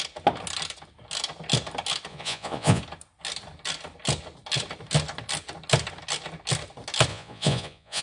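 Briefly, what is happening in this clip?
Hand ratchet wrench clicking as it runs down the bolt on a car's battery ground strap.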